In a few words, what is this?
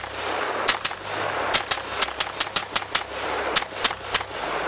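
rifle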